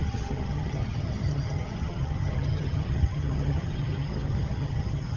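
Storm wind buffeting the microphone: an uneven low rumble with a few stronger gusts.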